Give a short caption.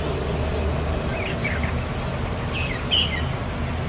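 Crickets trilling steadily and faintly, over a low, even background rumble.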